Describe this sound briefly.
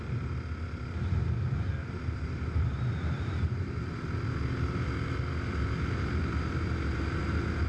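Motorcycle riding at steady road speed: a continuous engine drone mixed with heavy wind rumble on the bike-mounted microphone.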